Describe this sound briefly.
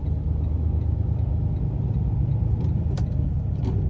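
Semi truck's diesel engine heard from inside the cab: a deep, steady drone that swells and eases several times as the truck pulls onto the freeway. A few scattered clicks sound over it.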